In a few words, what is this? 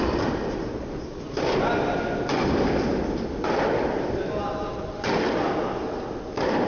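tennis ball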